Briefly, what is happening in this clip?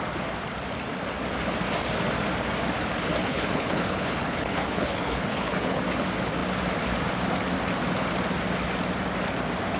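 Wind rushing across the microphone over choppy water on a shipping strait, a steady noisy wash with no speech.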